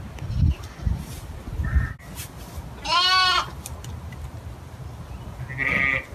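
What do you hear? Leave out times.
Newborn lambs and their ewe bleating in separate calls.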